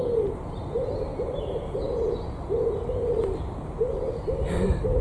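Common wood pigeon cooing: a steady run of short, low, repeated coos in phrases.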